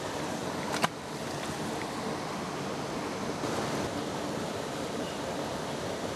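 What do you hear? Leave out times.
Steady, even rush of water pouring over a river spillway.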